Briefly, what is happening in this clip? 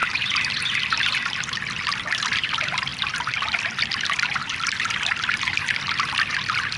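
Shallow brook babbling over rocks: a steady, bubbling trickle of running water.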